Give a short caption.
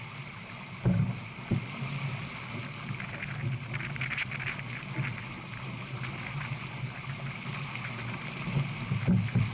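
Water rushing and splashing along the hull of a J/24 sailboat running downwind at about 7 knots.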